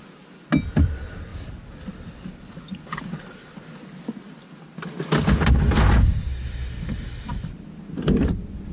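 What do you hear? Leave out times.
Getting into a Jeep's cabin: sharp knocks and handling noises from doors and gear.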